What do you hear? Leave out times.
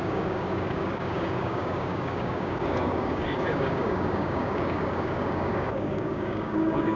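Car interior while driving: a steady engine hum under tyre and road noise. The sound changes abruptly several times, getting louder or quieter.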